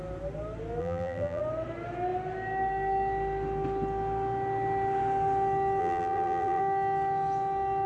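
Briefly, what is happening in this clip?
Civil-defence siren sounding a fire-brigade alarm blast.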